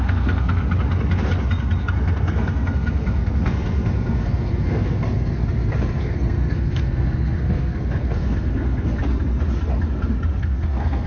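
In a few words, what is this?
diesel locomotive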